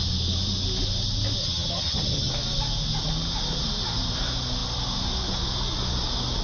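A continuous high-pitched insect chorus, holding steady without a break.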